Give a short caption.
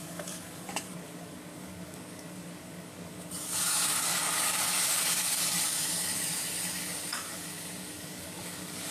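Onions and spice powders frying in oil in a stainless steel kadai, sizzling as they are stirred, with short clicks and scrapes of the spatula against the pan.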